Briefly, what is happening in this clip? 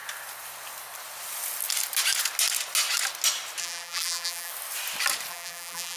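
Airsoft guns firing: sharp, light snapping pops, single shots and short rapid clusters scattered throughout.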